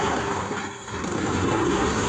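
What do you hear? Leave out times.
Sonalika tractor's diesel engine running steadily.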